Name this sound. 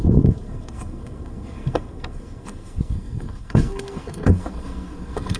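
car door switches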